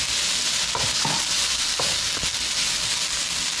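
Grated ginger and garlic sizzling in hot oil in a nonstick wok: a steady, even hiss as they are stirred with a wooden spoon, with a few faint knocks of the spoon about one and two seconds in.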